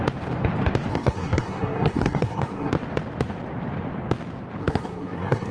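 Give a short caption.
Fireworks display going off.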